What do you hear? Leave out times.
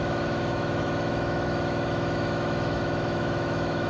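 Random-orbital sander with a 3000-grit Trizact disc running steadily, wet-sanding oxidized single-stage lacquer off a car's paint.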